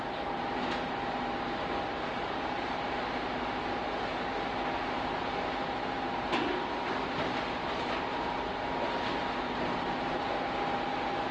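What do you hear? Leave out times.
Fishing trawler's processing-deck machinery running: a steady loud mechanical noise with a held hum, broken by a few sharp metallic knocks.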